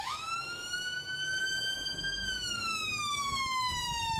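Emergency vehicle siren wailing. It swoops up sharply just after the start, climbs slowly for about two seconds, then slides steadily down in pitch through the rest.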